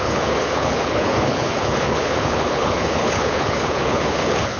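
Steady rushing hiss of fountain water splashing and falling.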